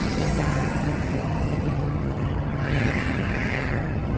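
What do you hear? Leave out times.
Street traffic: motorcycles and motorized tricycles passing, with a steady low engine rumble and a few brief louder swells as vehicles go by.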